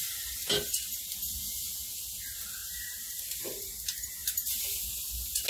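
Beef fillet steaks sizzling steadily on a hot grill grate as they are turned with metal tongs, with a few sharp clicks of the tongs on the meat and grate.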